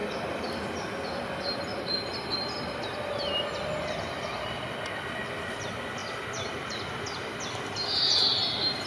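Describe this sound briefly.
Small birds chirping and singing throughout, with a few louder short calls.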